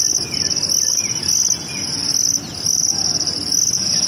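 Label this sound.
water spray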